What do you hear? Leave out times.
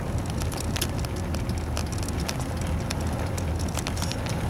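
Road and engine noise heard inside a moving taxi's cabin.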